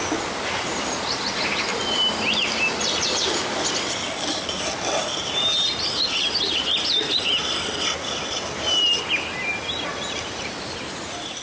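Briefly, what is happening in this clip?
Outdoor background noise with small birds chirping now and then.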